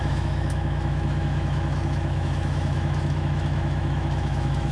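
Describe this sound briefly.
Semi truck's Detroit Diesel 12.7-litre Series 60 engine idling steadily with a low, even drone while the truck is manoeuvred at a loading dock.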